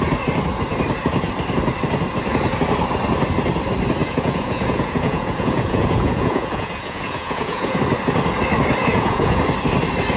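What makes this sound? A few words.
train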